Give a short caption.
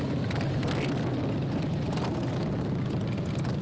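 A column of motorcycles riding past close by, their engines running in a loud, steady low rumble.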